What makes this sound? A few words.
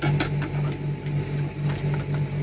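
spoon stirring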